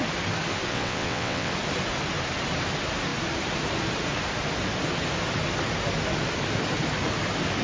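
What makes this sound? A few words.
waterfall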